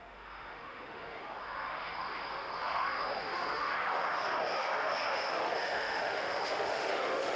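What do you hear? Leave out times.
de Havilland Sea Vixen's twin Rolls-Royce Avon turbojets on a low pass with the undercarriage down.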